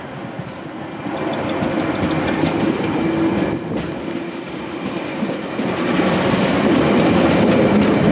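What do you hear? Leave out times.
London Underground 1962 Tube Stock train running through the station without stopping. Its wheels clatter over the rail joints, growing louder as it draws level and passes, with a motor hum that rises in pitch.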